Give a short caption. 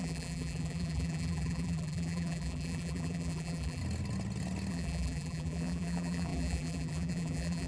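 GTA Spano supercar's V10 engine idling steadily close up, a loud low note that holds even with no revving.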